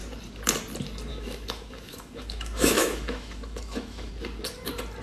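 Eating a large boiled shrimp up close: sucking the meat out of the shell and chewing, with wet mouth clicks and a louder suck about two and a half seconds in.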